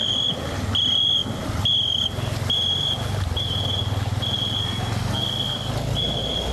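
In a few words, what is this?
whistle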